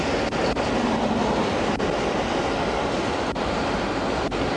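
Steady rushing noise of wind and highway traffic picked up by a roadside police microphone.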